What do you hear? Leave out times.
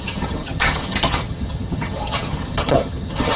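A cardboard gift box being handled on a tiled tabletop.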